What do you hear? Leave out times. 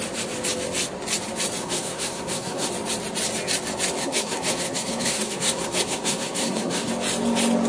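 Toothbrush scrubbing the bark of a bonsai trunk with cream soap: quick back-and-forth bristle strokes rubbing on the bark to clean off moss.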